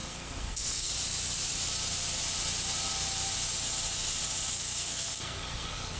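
Compressed-air paint spray gun spraying primer: a steady hiss that starts abruptly about half a second in and cuts off about four and a half seconds later, over a low steady hum.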